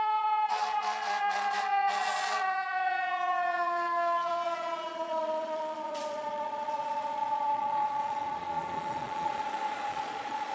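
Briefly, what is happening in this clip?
Mechanical Federal Signal Q siren winding down.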